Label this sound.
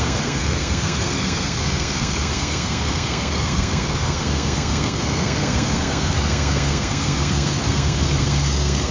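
fountain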